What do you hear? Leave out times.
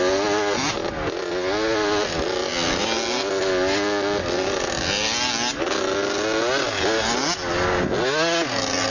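Two-stroke Kawasaki KX80 dirt bike engine, 80 cc single cylinder, heard from the bike itself as it is ridden, its pitch repeatedly climbing as the throttle opens and dropping off between bursts, over and over.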